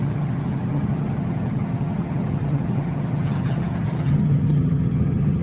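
Car engine idling with a steady low hum; about four seconds in, a louder, rapidly pulsing idle from a closer engine takes over.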